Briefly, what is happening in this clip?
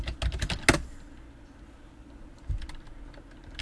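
Typing on a computer keyboard.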